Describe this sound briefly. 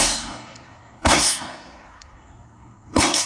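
SAR USA P8L 9mm pistol firing about ten shots, each with a ringing tail.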